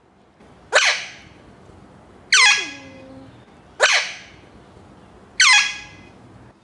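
Young Alexandrine parakeet giving four loud, harsh calls about a second and a half apart, each dropping sharply in pitch, then a faint short call near the end.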